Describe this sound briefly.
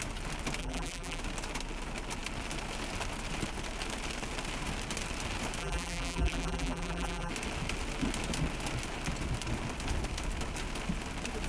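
Heavy rain falling hard, a dense patter of countless small hits.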